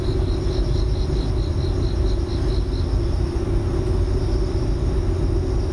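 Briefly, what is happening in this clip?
Steady low hum and hiss.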